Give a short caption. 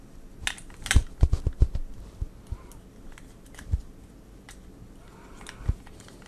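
Scattered small clicks and taps of SoundPEATS Free2 Classic wireless earbuds being fiddled with in their open charging case while they are checked and re-seated.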